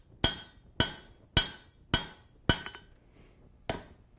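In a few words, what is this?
blacksmith hammer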